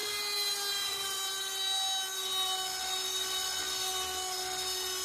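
Small Harbor Freight router on an MPCNC machine running at speed, its two-flute upcut bit cutting aluminum. A loud, steady whine that drops slowly and slightly in pitch as the bit takes the load.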